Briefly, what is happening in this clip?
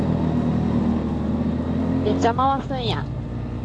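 Honda CB1300SB inline-four motorcycle engine running steadily under way, with road and wind noise.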